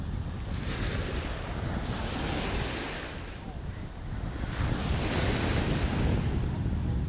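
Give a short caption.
Ocean surf washing in, with wind buffeting the microphone.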